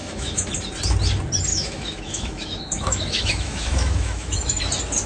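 Small aviary birds chirping faintly: scattered short chirps and tweets, over a low background hum.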